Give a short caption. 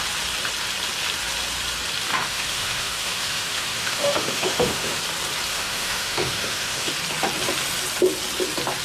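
Chicken pieces sizzling in a hot wok while a wooden spatula stirs and turns them. The sizzle is a steady hiss, broken by scattered knocks and scrapes of the spatula against the wok.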